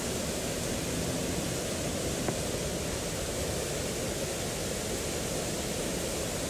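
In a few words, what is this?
dam spillway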